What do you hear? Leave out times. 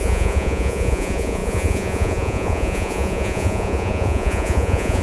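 Washington Metro subway train rolling along the track: a steady, loud rumble of wheels on rail with a faint high whine above it.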